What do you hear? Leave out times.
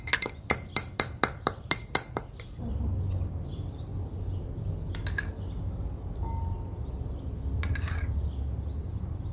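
Brass pestle pounding in a small brass mortar.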